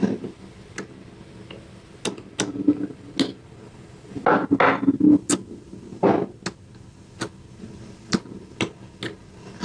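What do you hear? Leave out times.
Wooden chopsticks clicking and tapping against a glass rice bowl, with small eating sounds between the taps.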